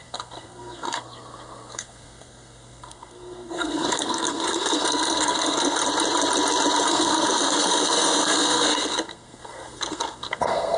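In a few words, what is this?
sewing machine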